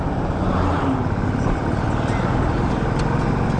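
Motorcycle engine running steadily while riding, with wind rushing over the microphone; an oncoming bus passes about half a second in.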